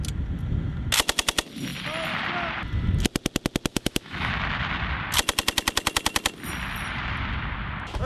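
M240B belt-fed 7.62 mm machine gun firing four short bursts of about six to twelve rounds each, at about ten shots a second. A rushing sound lingers between the bursts.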